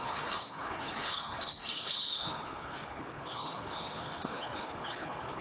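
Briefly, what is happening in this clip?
Dawn bird chorus: many birds chirping and calling at once.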